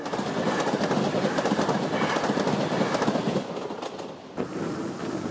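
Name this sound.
train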